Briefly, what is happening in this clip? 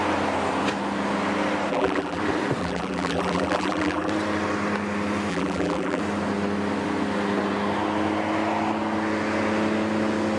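Diesel engines and hydraulics of heavy demolition excavators working steadily, the engine note shifting up and down as the hydraulics take load.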